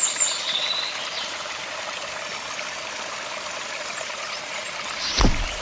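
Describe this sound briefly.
Water trickling and pouring steadily from a small plastic tube into a miniature sand-lined canal.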